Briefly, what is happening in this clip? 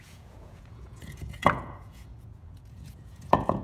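Split firewood pieces handled on a concrete floor.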